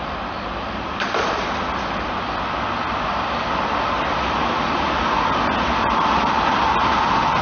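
Freight train hauled by an FS E652 electric locomotive approaching on the line, its running noise growing steadily louder. A single brief click is heard about a second in.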